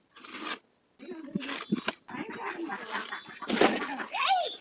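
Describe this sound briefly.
Domestic ducks quacking over a running clatter of small clicks and knocks.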